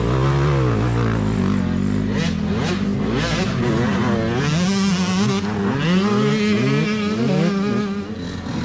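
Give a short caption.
Small youth dirt bike engines revving hard and easing off as riders come through a muddy corner one after another, the pitch climbing and dropping over and over with the throttle and gear changes.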